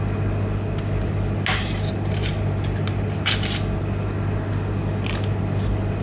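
Silicone pastry brush dabbing water along the rim of puff pastry on baking paper, with a few light clicks and taps, over a steady low hum.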